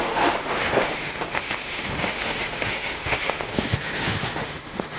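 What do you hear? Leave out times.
Close, soft rustling and scattered light taps as fluffy fabric is rubbed and pressed over a phone's microphone.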